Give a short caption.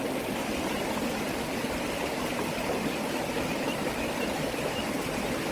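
Creek water rushing steadily over rocks in shallow rapids.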